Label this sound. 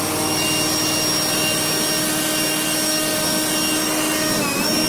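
leaf blower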